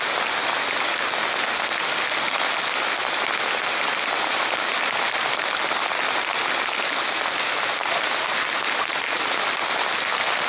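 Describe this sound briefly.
Light rain pattering on the water surface: an even hiss full of small drop ticks.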